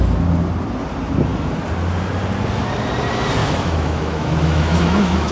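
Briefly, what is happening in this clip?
Street traffic: a steady low engine rumble.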